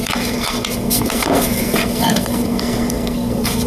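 Several sharp plastic clicks in the first second and a half as the battery is pressed into a Motorola Triumph smartphone and its back is pressed shut, then a few faint handling taps.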